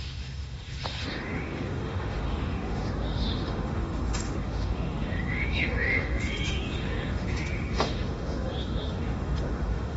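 Garden birdsong: many short chirps and calls, busiest between about five and seven seconds in, over a faint, steady low background noise.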